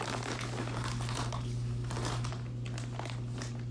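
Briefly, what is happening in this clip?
Plastic snack bag of Muddy Buddies Chex Mix crinkling and rustling in irregular bursts as it is handled, over a steady low hum.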